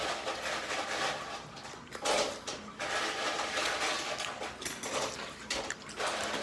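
Close-up chewing and mouth noises of a man biting and eating a strip of meat off a plastic fork, in irregular bursts rather than a steady rhythm.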